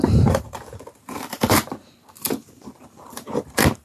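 Cardboard advent calendar door being torn and pried open: a rough rustle at the start, then several sharp rips and snaps, the loudest about halfway through.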